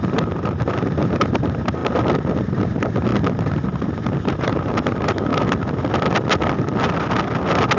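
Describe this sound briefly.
A car driving at speed: wind buffets the microphone over steady road and engine noise, with a faint steady whine.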